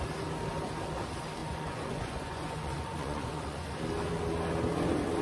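Small fishing boat's outboard motor running steadily under way, with the rush of wind and water over it.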